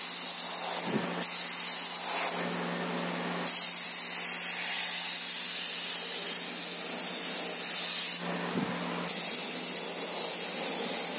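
Gravity-feed airbrush spraying paint, its air hissing in four bursts as the trigger is pressed and released. The two later bursts are the longest, about four to five seconds each.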